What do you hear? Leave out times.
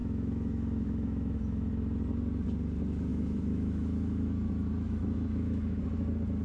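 CFMoto CForce 1000 ATV's V-twin engine running at low, fairly steady revs while riding, its pitch rising and falling slightly.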